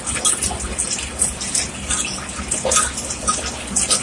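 Close-miked mouth chewing a forkful of salad greens with lips closed: irregular soft clicks and crackles, several a second.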